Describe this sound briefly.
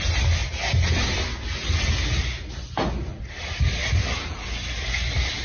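Foam sleeve of a Wonder Roller, a paint roller with a built-in paint reservoir, rolled back and forth over a wall on a broom-handle extension: a dry rubbing with soft, irregular low bumps from the strokes. No paint is feeding through yet, so the roller is running dry.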